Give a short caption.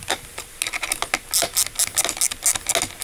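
Ratcheting socket wrench clicking as it drives screws into a plastic accessory mount.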